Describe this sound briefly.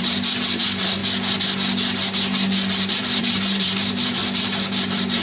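Steel card scraper's long edge rubbed rapidly back and forth on a 600–800 grit sharpening stone, held square against a wooden block, to polish the edge.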